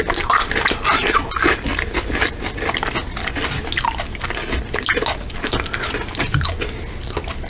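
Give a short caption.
Close-miked chewing and crunching of chocolate-covered potato chips: an irregular run of crisp crackling bites and chews, with a few sharper crunches standing out.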